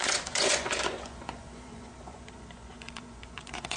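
Anti-static bag crinkling as a new hard drive is pulled out of it, loudest in the first second, then a quiet stretch with a faint steady hum and a few light clicks of the drive being handled near the end.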